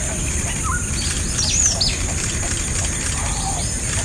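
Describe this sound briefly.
Birds chirping.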